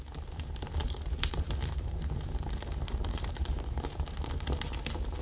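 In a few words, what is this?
match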